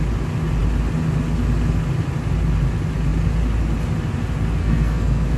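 Steady low rumble of heavy diesel engines: a Sumitomo 210 excavator working as it loads a dump truck.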